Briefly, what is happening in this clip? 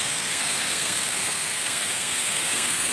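Fast-flowing stream rushing over rocks below a waterfall.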